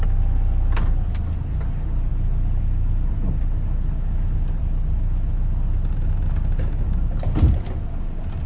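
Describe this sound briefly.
A sailboat's auxiliary engine runs steadily at low revs, holding the boat alongside against the spring line.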